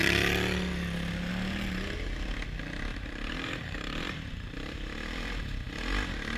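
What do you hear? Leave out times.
ATV (quad) engine running under way and revving up several times, its pitch rising as the throttle opens.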